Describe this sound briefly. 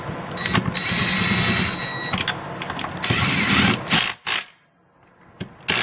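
Cordless power drill-driver running in a few short bursts, its motor whining as it drives a bolt into the engine block, with handling clicks between runs.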